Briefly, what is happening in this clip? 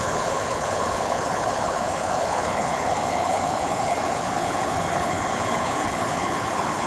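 Vidal Sassoon hand-held hair dryer running steadily, blowing hot air onto frosted refrigerator evaporator coils to melt the ice.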